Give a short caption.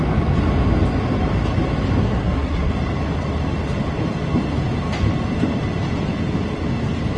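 Long freight train of empty flat wagons rolling past at speed: a steady, loud rumble of wheels on the rails, with faint thin high tones ringing over it.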